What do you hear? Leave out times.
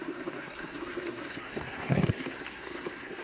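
Water running steadily over a small weir or sluice into a pond, a continuous rushing trickle.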